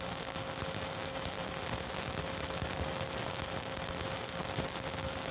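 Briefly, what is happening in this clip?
Stick welding with a 7018 electrode on the cap pass.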